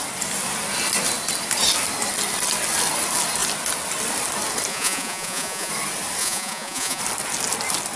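A hand kneading a soft mash of raw banana and potato in a stainless steel plate: irregular soft squishing with occasional sharp clicks against the metal, the loudest about a second in.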